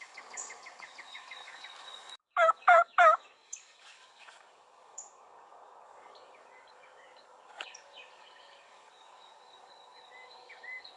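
Wild turkey gobbler gobbling once, loud, about two and a half seconds in, with songbirds chirping around it.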